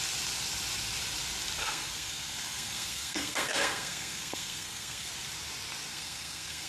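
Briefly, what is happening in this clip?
Crushed green chillies, ginger and garlic sizzling in hot oil in a non-stick kadai, a steady hiss that slowly dies down.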